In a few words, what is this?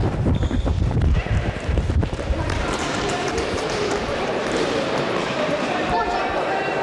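footsteps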